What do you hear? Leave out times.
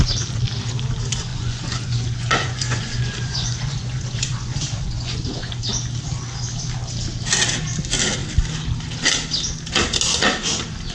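A litter of one-month-old Belgian Malinois puppies eating together from a metal bowl: a continuous crackle of chewing and lapping, broken by sharp clinks and knocks against the dish.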